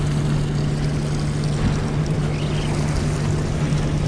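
Suzuki outboard motor idling with a steady low hum, over a constant hiss of wind and water.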